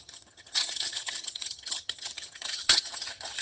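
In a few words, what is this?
card pack wrapper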